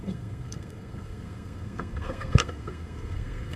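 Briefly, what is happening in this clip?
Scattered clicks, knocks and light metallic clinks of hands handling aluminium resin 3D printer parts and small hardware on a workbench mat, over a low, uneven handling rumble.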